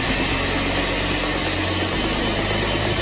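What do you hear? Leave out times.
Rolls-Royce Trent XWB turbofan on an Airbus A350 running near idle: a steady rushing noise with a whine that slowly rises in pitch as the engine spools up.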